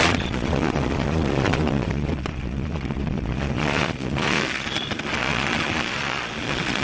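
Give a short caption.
Heavy freefall wind noise on a skydiver's camera microphone.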